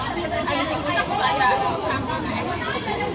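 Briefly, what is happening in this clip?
Several people talking at once: continuous overlapping chatter in which no single voice stands out.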